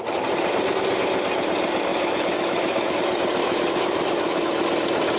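Toyota Super Jeans J34 sewing machine running at a steady speed, stitching through a piece of soft leather almost 6 ounces thick.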